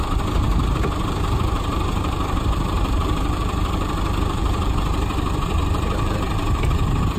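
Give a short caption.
Flatbed tow truck's engine running steadily, with a few clanks.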